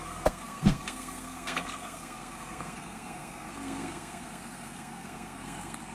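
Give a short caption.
JCB backhoe loader's diesel engine running steadily while the backhoe digs, the note rising and easing a little as the hydraulics work.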